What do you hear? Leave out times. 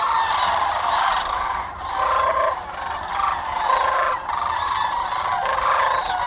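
A flock of sandhill cranes calling continually overhead, many overlapping rolling calls repeating one over another.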